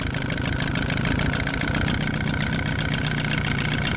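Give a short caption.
Evinrude 35/25 two-stroke jet outboard running at low throttle just after starting.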